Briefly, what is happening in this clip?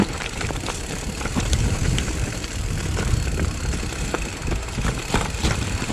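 Mountain bike riding down a dry dirt trail: a steady low rumble of tyres over the ground, broken by frequent sharp rattles and knocks from the bike over bumps.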